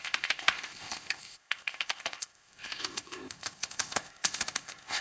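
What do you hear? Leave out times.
Rapid typing on a beige PC keyboard: quick runs of clicking keystrokes in bursts, with brief pauses between them.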